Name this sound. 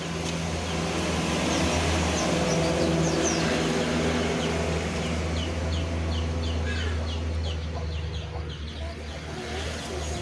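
flycatcher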